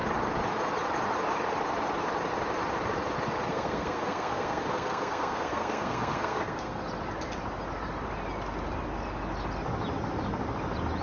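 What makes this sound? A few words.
traffic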